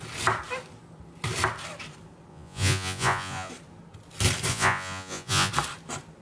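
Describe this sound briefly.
Knife chopping rhubarb stalks on a wooden cutting board.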